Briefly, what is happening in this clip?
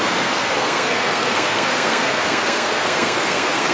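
Small freestone stream rushing over a rocky riffle.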